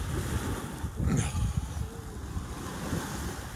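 Wind buffeting the microphone in uneven gusts, with a brief stronger rush about a second in.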